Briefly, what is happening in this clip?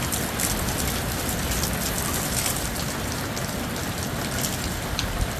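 Moderate rain falling steadily in a storm.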